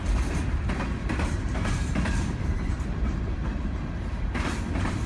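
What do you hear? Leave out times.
Freight train of open-top coal hopper cars rolling past: a steady rumble of steel wheels on rail, with frequent clicks as the wheels cross rail joints.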